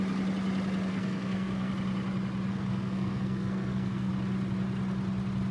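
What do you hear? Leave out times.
Diesel generator set running steadily at constant governed speed on a blend of diesel and natural gas through a dual-fuel kit, an even, loud engine hum that does not change.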